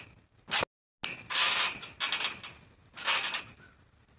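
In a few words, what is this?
rooster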